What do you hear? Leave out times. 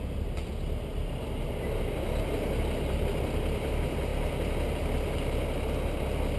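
City traffic heard from a cyclist's helmet camera: a steady rumble of car and truck engines and road noise.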